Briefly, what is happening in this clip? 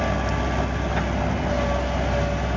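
John Deere 320 skid steer's diesel engine running hard as it works dirt along a trench, a steady whine riding over the low engine drone.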